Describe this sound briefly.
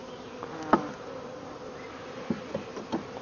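Honey bees buzzing around open hives in a steady, faint hum.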